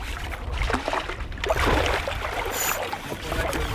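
Hooked fish splashing at the surface close to the bank as it is drawn into a landing net, water sloshing in irregular bursts that are thickest around the middle.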